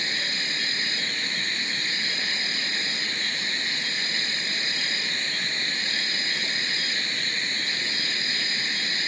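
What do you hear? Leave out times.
Night-time tropical forest chorus of insects and frogs: a dense, steady, high-pitched trilling.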